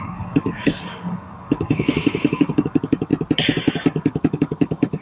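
A computer mouse making a fast, even run of faint clicks, about ten a second, for roughly four seconds. Two soft hisses come in during the run.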